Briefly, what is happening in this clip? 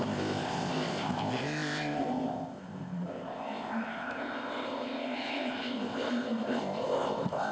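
Rally cars at speed on a special stage, engines revving hard up through the gears and dropping at each shift. The cars are heard in three separate passes with abrupt cuts between them; the first two are Mitsubishi Lancer Evolution IX rally cars.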